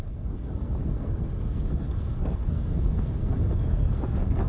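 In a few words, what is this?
wind noise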